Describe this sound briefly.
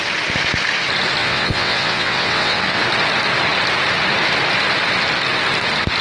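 A whole moonfish frying in hot oil in a wok, sizzling steadily.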